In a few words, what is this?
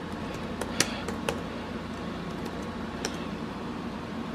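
keyboard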